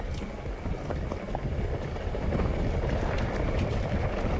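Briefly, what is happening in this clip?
Mountain bike being ridden over a trail: a steady rumble of tyres and wind on the microphone.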